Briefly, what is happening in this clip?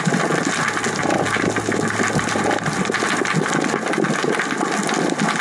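Underwater ambience: a steady, dense clicking and crackling of small rocks rolling across the sea floor in the current and tide.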